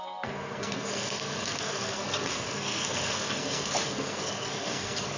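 Diced carrots and sweet potato boiling in a little water in a stainless steel pot, stirred with a wooden spatula.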